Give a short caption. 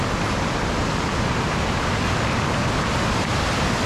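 A raging river's rapids: a steady rush of fast water, with a low rumble beneath.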